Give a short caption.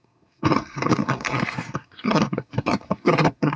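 Scraping, crunching handling noise from something rubbing right against the microphone, in irregular bursts with sudden silent gaps, over a faint steady low hum.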